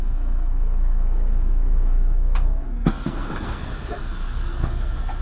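Irisbus Crossway LE city bus running on the road with a steady low rumble. A few sharp knocks and rattles come about halfway through and again near the end.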